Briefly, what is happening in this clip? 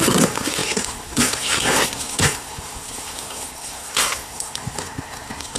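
Ice axe picks and crampon points striking into waterfall ice as a climber ascends.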